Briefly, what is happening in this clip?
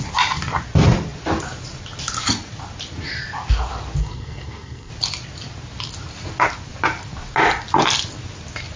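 A person chewing a mouthful of instant noodles, quiet, with scattered short clicks and scrapes of a metal fork against the cardboard noodle box.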